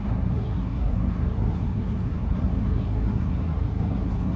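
A steady, low mechanical hum with a faint background hiss and no distinct events.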